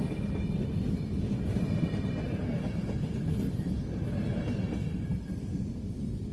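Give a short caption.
Locomotive-hauled passenger train of InterJet coaches passing close by at speed.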